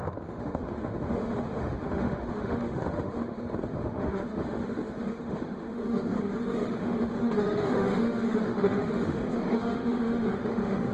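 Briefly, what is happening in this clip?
San Francisco cable car in motion: a steady rumble of the car running on its rails.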